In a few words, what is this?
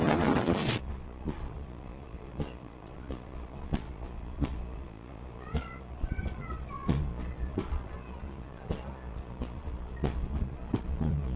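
train wheels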